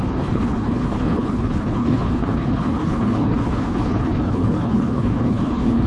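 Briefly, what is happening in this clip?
Car driving at a steady speed: a steady low rumble of engine and road noise with no sudden events.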